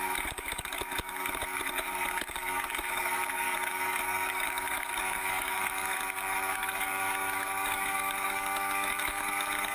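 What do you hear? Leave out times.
Kawasaki Ninja 250's parallel-twin engine running hard at high revs under a track-speed ride, with wind noise on the microphone.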